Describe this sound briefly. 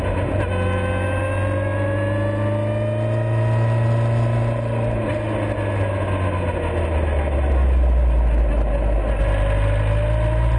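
Motorcycle engine running on the move, its pitch slowly sagging and climbing with the throttle.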